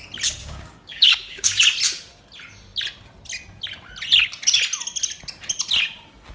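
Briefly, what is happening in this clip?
A flock of budgerigars chattering, with many short, high chirps that come in repeated bursts.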